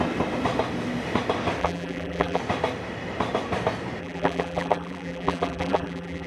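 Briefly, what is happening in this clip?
A JR Freight EF64 electric locomotive passing close with a low steady hum.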